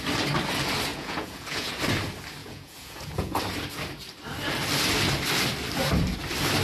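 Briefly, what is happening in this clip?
Clear plastic wrapping rustling and crackling as a white glazed door is handled and tilted, with several knocks of the door against the floor and frame.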